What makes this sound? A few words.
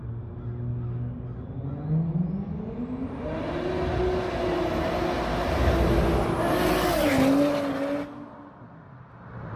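car engine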